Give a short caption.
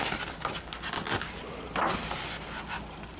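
Pages of a hardcover picture book being turned and handled: a few short papery rustles and swishes.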